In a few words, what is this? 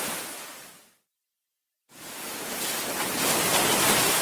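ocean waves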